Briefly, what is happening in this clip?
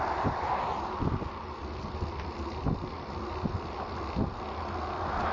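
Wind rumbling on a bicycle-mounted action camera's microphone, with occasional low thumps.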